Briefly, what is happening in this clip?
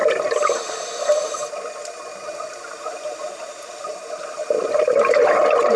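Scuba diver breathing through a regulator underwater.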